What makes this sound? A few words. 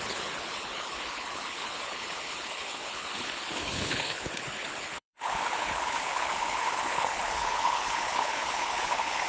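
bird, stream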